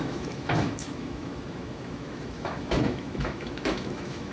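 Close-up eating noises of people biting and chewing pork spare ribs off the bone: a few short, sharp mouth smacks and clicks, the loudest about three seconds in.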